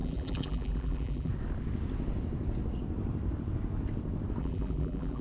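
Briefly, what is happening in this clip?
Steady wind buffeting the microphone over open sea water, a low rumbling rush.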